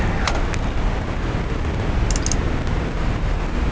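Two soft computer mouse clicks about half a second in, then a brief cluster of faint high ticks near the middle, over low steady room noise.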